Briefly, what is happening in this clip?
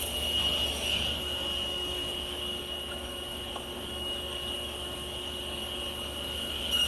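Table saw running with a steady whine while a tenoning jig pushes a workpiece through the blade to cut tenon cheeks.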